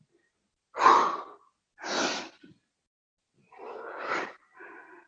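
A woman breathing hard from exertion: four heavy breaths, the loudest a sharp exhale about a second in, the others around two, four and five seconds in.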